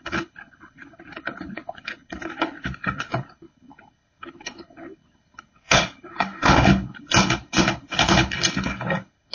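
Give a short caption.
Small plastic clicks and snaps as the long spacebar keycap of a Canon TypeStar 4 keyboard is fitted and pressed down to seat its clips.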